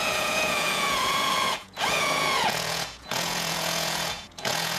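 Cordless impact driver running in four trigger bursts with short breaks, its motor whine and rapid hammering blows driving a self-drilling screw through sheet steel.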